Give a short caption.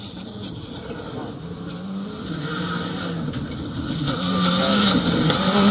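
Rally car on a gravel stage approaching and passing at speed.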